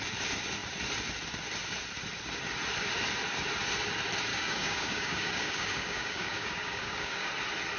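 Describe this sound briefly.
Sky Bacon 'Temple of Fire' ground fountain firework burning: a steady loud hiss of spraying sparks.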